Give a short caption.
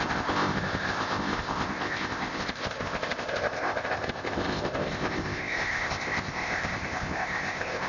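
Miniature railway train running along the track, with the steady rumble and clatter of the ride-on passenger cars' wheels on the rails.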